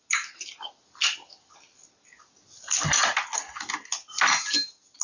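Eating at a table: close-up chewing and mouth sounds mixed with light clicks of chopsticks and spoons on dishes, coming as a few short, separate sounds with quiet gaps between.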